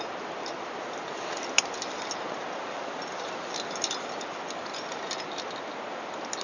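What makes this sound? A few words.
climbing carabiners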